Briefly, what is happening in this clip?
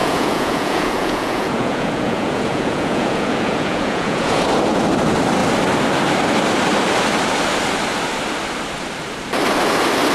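Heavy ocean surf breaking and washing through.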